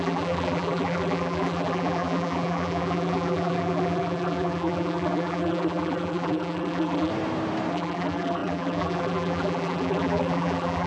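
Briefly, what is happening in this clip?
Steady engine and road noise inside the cab of a Peterbilt heavy wrecker truck driving along. Its drone drifts slowly up and down in pitch.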